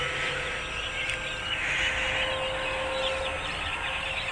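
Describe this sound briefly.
Birds chirping and chattering in patches, over a faint steady whine from the electric motor and propeller of a small remote-control UMX Cessna 182 flying at a distance.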